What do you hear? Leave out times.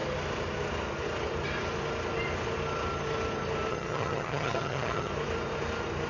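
Tata tipper truck's diesel engine running steadily, with a whine that slowly wavers in pitch as the body's top cover is raised and lowered.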